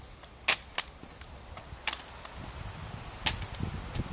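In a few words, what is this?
walking frame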